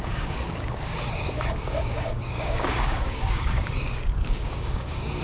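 Wind buffeting the microphone outdoors: a steady, unevenly gusting low rumble.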